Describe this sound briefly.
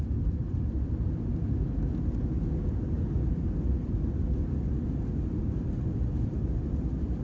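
Airbus A321 cabin noise during landing rollout.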